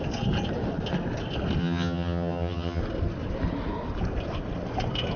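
A knife slitting open a sockeye salmon's belly, with the fish shifting on a metal cleaning table: scattered small clicks, scrapes and knocks over a steady rushing background of wind and water.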